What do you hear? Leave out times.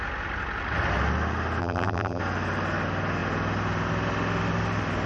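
Ford F-350's 7.3 IDI turbo-diesel V8 running through a straight-piped exhaust while the truck drives.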